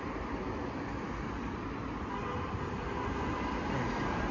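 Steady road traffic noise from cars passing on a multi-lane city road, growing slightly louder toward the end.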